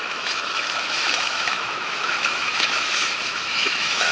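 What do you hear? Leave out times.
Water sloshing and lapping against a kayak hull in a light chop, with scattered small clicks and knocks.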